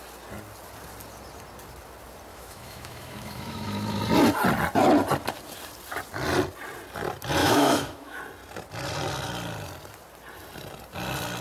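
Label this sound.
tiger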